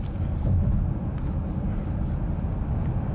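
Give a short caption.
Low rumbling noise on a phone microphone with a few faint clicks.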